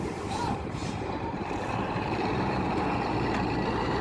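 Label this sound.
truck engine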